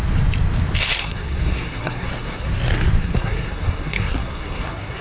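Wind buffeting the microphone as a steady low rumble, with the sharp crunch of a kerupuk cracker being bitten about a second in and a few smaller eating crunches and clicks after it.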